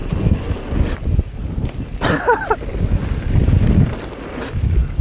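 Wind buffeting a GoPro's microphone over the rumble of a downhill mountain bike riding rough trail at speed, with a brief high-pitched sliding cry or squeal about two seconds in.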